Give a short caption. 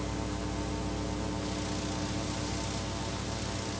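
Steady electrical mains hum, a stack of low buzzing tones, with a faint hiss: the background noise of an old analog video recording playing a silent title card.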